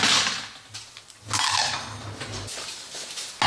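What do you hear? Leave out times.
Glass food-storage dishes and their snap-lock plastic lids being handled and set down on a granite countertop: scattered clinks and knocks with rustling between.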